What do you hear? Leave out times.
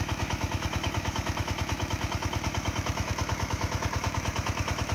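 Small single-cylinder stationary diesel engine running steadily at idle-to-working speed, powering a well water pump, with a fast, even thudding exhaust beat.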